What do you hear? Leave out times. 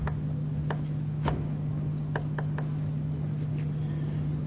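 Table tennis rally.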